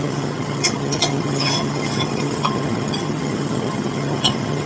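Hand screwdriver tightening the chart-plate screws in a metal pressure-recorder case: a handful of light, scattered metallic clicks and ticks over a steady low hum.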